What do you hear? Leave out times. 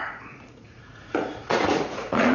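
Cardboard Priority Mail shipping box being torn open and its contents pulled out. The cardboard and packaging scrape and rustle in several short, rasping bursts with brief pauses between them.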